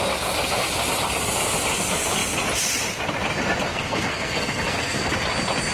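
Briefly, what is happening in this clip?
Real railway recordings.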